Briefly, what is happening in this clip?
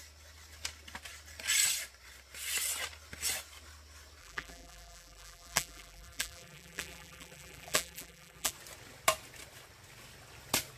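Irregular sharp taps and knocks with a few short scrapes, from handwork with a tool or utensil.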